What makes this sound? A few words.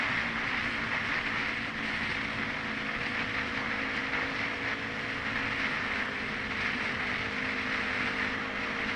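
motorcycle engine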